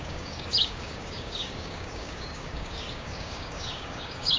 Ambiencia de Freixe de Espada a Cinta. Mapa Sonoro do Rio Douro. Freixe de Espada a Cinta soundscape. Douro River Soundmap
Freixo de Espada À Cinta, Portugal